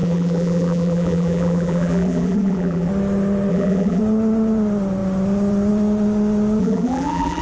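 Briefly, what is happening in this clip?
FPV quadcopter's electric motors and propellers whining, heard from the onboard camera, the pitch sliding up and down with the throttle.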